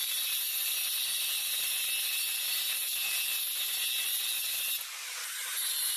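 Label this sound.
angle grinder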